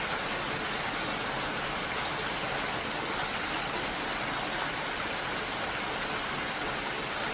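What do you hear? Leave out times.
Steady rain falling, an even hiss.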